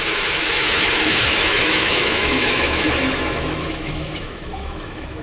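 Jaggery water poured from a steel bowl into a hot pressure cooker of oil-fried rice, hissing and sizzling as it hits the pan. The hiss is strongest for about three seconds, then dies away as the pour ends.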